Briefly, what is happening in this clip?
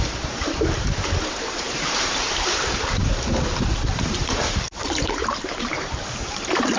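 Sea kayak paddle dipping and pulling through calm sea water, with irregular splashes and water dripping and trickling off the blades. A low rumble of wind on the microphone runs underneath.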